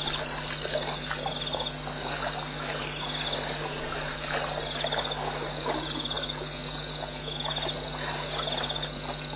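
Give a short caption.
A night chorus of crickets and other insects, a dense, rapidly pulsing trill that never stops, over a steady low hum. Faint scattered splashes and shuffles come from elephants drinking at the water's edge.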